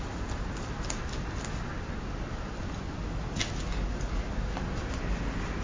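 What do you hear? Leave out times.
Scissors cutting thin polyethylene foam underlayment: a long run of short, irregular snips, some crisp and sharp, with small pauses between cuts.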